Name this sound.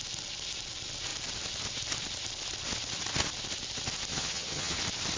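sparkler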